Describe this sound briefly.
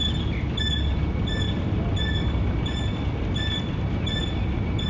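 Jet airliner engines rumbling steadily with a faint high whine.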